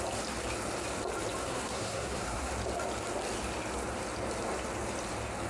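Sliced onions sizzling steadily in hot oil in a pressure cooker while frying toward golden brown, stirred with a wooden spatula that gives a couple of light knocks.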